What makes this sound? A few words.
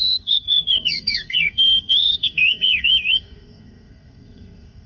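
magpie-robin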